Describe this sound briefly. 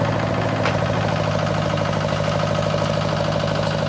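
Steady low mechanical hum, like a motor or engine running at a constant speed.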